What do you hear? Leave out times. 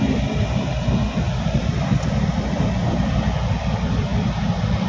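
Volvo crawler excavator's diesel engine running steadily under work.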